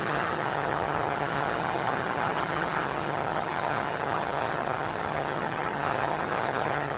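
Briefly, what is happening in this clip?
A 19,900 DWT chemical tanker sliding down the launch ways into the sea: a loud, steady roar without clear pitch.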